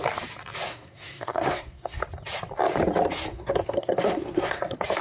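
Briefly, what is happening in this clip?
A German shepherd chewing and pawing a plastic drink bottle on concrete, the plastic crackling and crunching irregularly with scrapes against the ground.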